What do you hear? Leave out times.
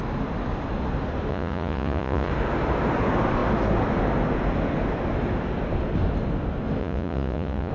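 Loud, steady rumble of passing vehicles, swelling several times as vehicles go by.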